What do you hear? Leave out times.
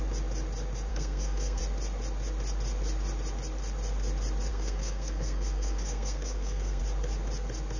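Pencil scratching across drawing paper in quick, repeated strokes.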